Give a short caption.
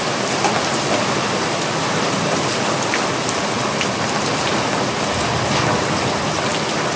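Steady rain falling: a dense, even hiss with the odd louder single drop standing out.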